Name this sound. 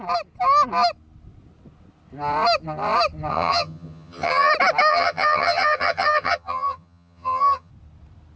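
goose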